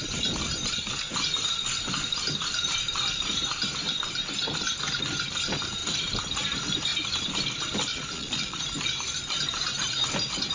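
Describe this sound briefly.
A horse's hooves clip-clopping steadily on an asphalt road as it pulls a passenger carriage.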